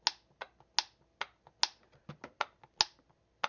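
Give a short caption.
Small hand-held plastic toy clicking as it is worked in the hand.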